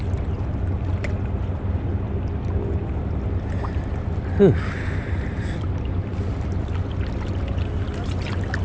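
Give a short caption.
Outdoor shoreline ambience: a steady low rumble of wind on the microphone and water.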